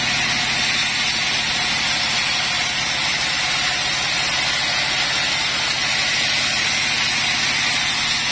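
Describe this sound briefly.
Band sawmill running steadily with an even low hum while its blade rips a teak slab lengthwise into boards.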